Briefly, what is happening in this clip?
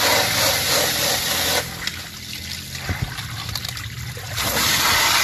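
Hose water spraying onto metal mesh range hood filters, rinsing off the caustic soda after degreasing, in three long bursts with short pauses between.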